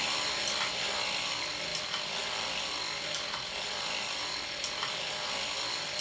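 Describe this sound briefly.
Hand-cranked circular sock machine. First come scattered clicks as the latch needles and parts are handled.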